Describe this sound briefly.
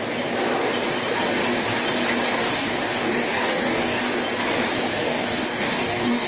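Cereal bar packing line running: a steady mechanical noise from its conveyors and drives, with a faint steady hum underneath.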